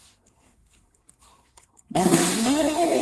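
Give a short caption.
Eating sounds: chewing and plastic forks scraping foil takeaway trays, in scattered small clicks and scrapes.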